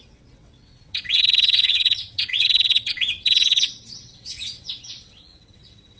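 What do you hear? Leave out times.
Female prenjak calling.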